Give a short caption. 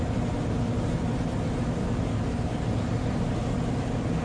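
A steady low mechanical hum, like a restaurant kitchen's ventilation or refrigeration machinery.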